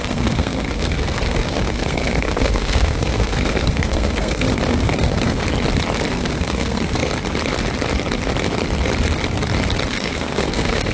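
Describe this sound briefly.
Steady rain falling, an even hiss of fine ticks over a continuous low rumble.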